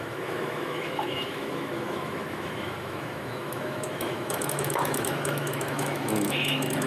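A steady background hum, then from about halfway a rapid run of dry clicks, with one sharp, loud click just as it starts.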